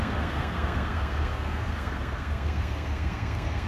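Steady street traffic noise: a continuous low rumble of cars on a city road.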